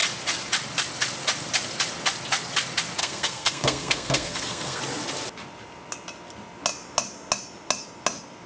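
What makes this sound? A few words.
kitchen utensil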